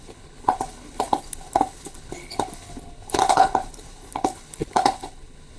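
Thick gram-flour batter being mixed by hand in a stainless steel bowl: a run of short, sharp knocks at irregular intervals as the hand and bowl clack against the steel, thickest about three seconds in.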